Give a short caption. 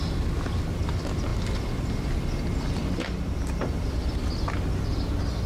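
School bus engine idling with a steady low hum, with scattered footsteps and light clicks on pavement as someone walks alongside it.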